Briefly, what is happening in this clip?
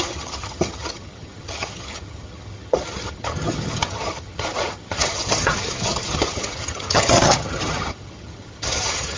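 Unpacking noise: white styrofoam packing inserts rubbing and scraping against a cardboard box as they are handled and lifted out, in irregular rustles and small knocks.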